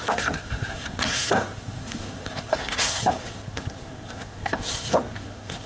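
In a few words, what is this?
flashcards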